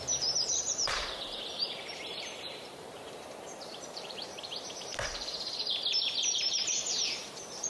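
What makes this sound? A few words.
birds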